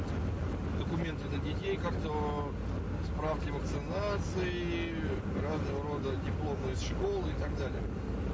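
Steady low drone of road and engine noise inside a car's cabin at highway speed.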